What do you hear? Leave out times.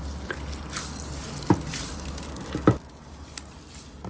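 Clear slime full of small beads being pressed and squeezed by hand: wet squishing with a constant crackle of small clicks and pops as the beads shift.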